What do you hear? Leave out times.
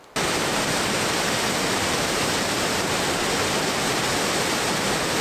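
Waterfall.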